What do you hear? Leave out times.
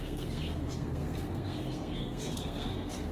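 Close-miked eating sounds: a run of wet clicks and smacks of chewing.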